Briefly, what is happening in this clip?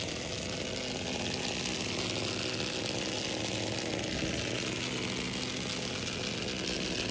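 Small DC toy motor spinning a plastic propeller on a battery-powered fan car, a steady buzzing whir.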